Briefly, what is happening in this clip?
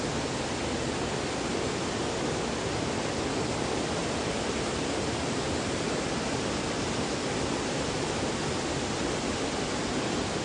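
A waterfall rushing steadily, an even roar of falling water with no breaks.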